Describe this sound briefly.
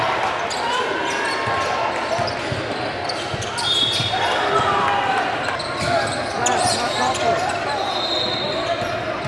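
Live basketball game sound in an echoing gym: indistinct voices of players and spectators, a basketball bouncing on the hardwood floor, and brief high sneaker squeaks on the court.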